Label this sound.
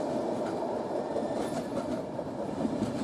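train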